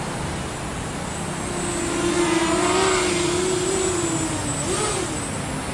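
Eachine Falcon 250 quadcopter's brushless motors and propellers whining in flight. The buzz comes in about two seconds in and is loudest in the middle, and near the end its pitch dips and rises with the throttle.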